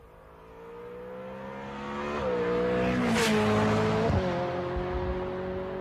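A car engine accelerating through the gears: its pitch climbs steadily and drops back at each of about three shifts. It grows louder toward the middle, with a brief whoosh as it goes by, then fades.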